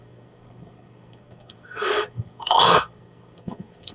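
A man's short breath noises: a soft one about two seconds in, then a louder, sharper one just under a second later, over faint room hum.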